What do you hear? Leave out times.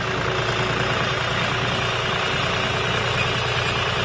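John Deere 5050D tractor's three-cylinder diesel engine running steadily under load as the rear wheels dig into sand.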